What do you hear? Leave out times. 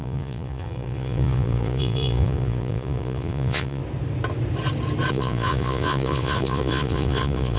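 Hand file rasping on a knife blade forged from ball-bearing steel, clamped in a vise, with motor traffic passing in the background.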